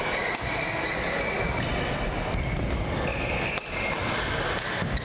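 Badminton rally: sharp racket strikes on the shuttlecock about once a second, and short squeaks of court shoes on the floor, over a steady low rumble in the hall.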